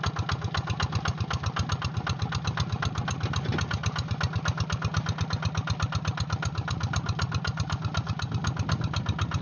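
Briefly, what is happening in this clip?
Kubota RD 85 single-cylinder diesel on a two-wheel hand tractor running steadily under load as it pulls a moldboard plow through dry field soil, with a fast, even beat.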